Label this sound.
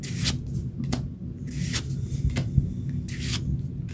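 trading cards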